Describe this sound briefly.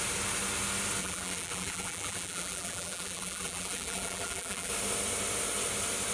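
Metal dryer for wet-separated copper and aluminium granules running steadily: an even machine noise with a constant low hum and a hiss over it.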